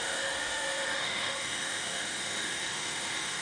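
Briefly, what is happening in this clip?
Mini CNC wood lathe turning a wooden spindle: the motor runs steadily while the cutting tool shaves the spinning wood with a loud, hissing cut.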